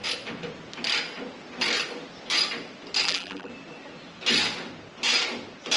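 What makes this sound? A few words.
ratchet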